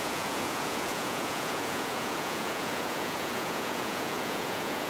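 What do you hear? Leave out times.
Whitewater rapid rushing over rocks and a wedged log, a loud, steady, even rush of water.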